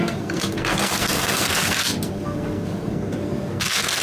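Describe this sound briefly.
Baking parchment paper rustling and crinkling as a braided loaf is slid on it off a metal baking tray onto a wooden board, with a few light knocks. It goes quiet for a moment.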